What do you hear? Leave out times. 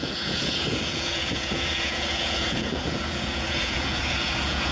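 Diesel locomotive engine of a departing push-pull train running steadily under load, with rail noise, as a DM30AC locomotive pushes the LIRR bilevel train away.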